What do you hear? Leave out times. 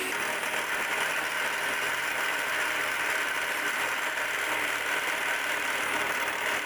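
Milling machine running.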